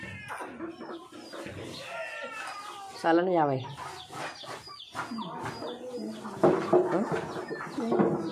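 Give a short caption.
Flock of young parrot-beak aseel chickens clucking and calling, many short calls overlapping without a break.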